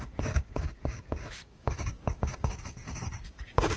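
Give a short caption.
Pen scratching quickly across paper in a run of short, irregular strokes, as in signing a name.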